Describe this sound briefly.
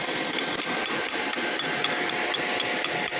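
Stick electrode arc welding on a steel hydraulic shaft: the arc gives a steady, dense crackle and sizzle, with a faint steady hum underneath.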